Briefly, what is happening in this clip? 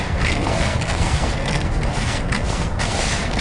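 A hand mixing and kneading wet rolled oats and sweet corn in a plastic bucket, giving many small crackling, squelching clicks, over a steady low rumble of wind on the microphone.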